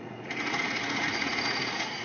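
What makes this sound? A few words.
video recorder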